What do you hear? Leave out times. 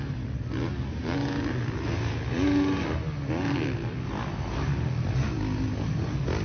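Motocross bike engines revving hard through the turns, the pitch rising and falling with the throttle.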